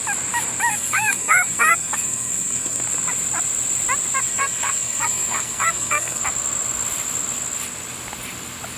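Newborn English bulldog puppies squeaking and whimpering in short, high cries. The cries come in two runs of several each: the first in the opening two seconds, the second from about three and a half to six and a half seconds in.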